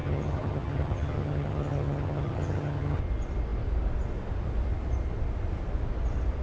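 Outdoor ambience: a steady low rumble with faint short high chirps about once a second.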